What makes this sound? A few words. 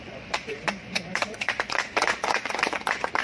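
clapping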